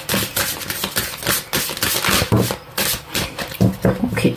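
Oracle card deck being shuffled by hand: a quick, irregular run of card clicks and slaps.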